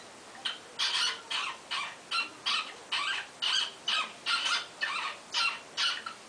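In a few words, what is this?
cockatiel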